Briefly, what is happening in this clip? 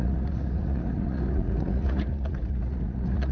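Wind buffeting the microphone of a camera riding along on a mountain bike, with the rumble of the bike rolling on asphalt, loud and steady.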